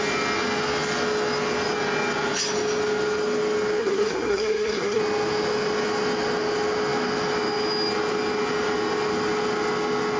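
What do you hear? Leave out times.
Heavy industrial roller-chain drive running over a large sprocket, with its gear reducer: a loud, steady machine drone with a strong constant hum and a few faint clicks.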